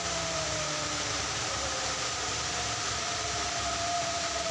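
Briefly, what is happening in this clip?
Shaker grinder (sugar powder pulveriser) running steadily while grinding, a loud even noise with a constant high whine and hiss.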